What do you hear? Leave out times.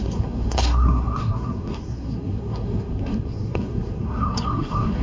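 Close mouth sounds of someone biting and chewing grilled Isan sausage, with scattered wet clicks and smacks.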